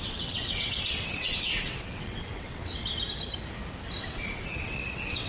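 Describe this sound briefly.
Forest birdsong.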